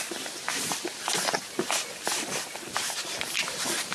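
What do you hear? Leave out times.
Stabyhoun puppies suckling at their mother's teats: faint, irregular wet smacking and sucking clicks.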